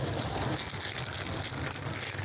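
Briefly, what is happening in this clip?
Thin clear plastic bag crinkling and rustling, a dense irregular crackle throughout, as a plastic eyeglasses case is unwrapped by hand.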